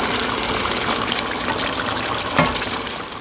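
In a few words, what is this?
simmering stew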